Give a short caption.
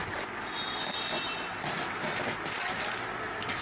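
Thermocol (expanded polystyrene) packing case being opened by hand: irregular scrapes, creaks and rustles, with sharp clicks, as the taped seam is split and the foam lid is pulled off.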